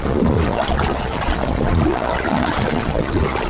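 Seawater splashing and gurgling around a small inflatable dinghy moving across the sea.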